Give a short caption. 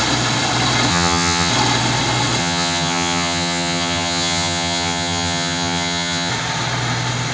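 Landini Powerfarm 90 tractor's diesel engine running steadily under load as it drives a Dalla Fiora mower-conditioner cutting ryegrass, a steady machine drone with a high whir from the spinning mower. It fades slowly as the tractor moves away.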